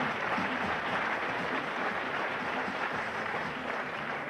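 Audience applauding, a dense and steady clapping that starts to die away near the end.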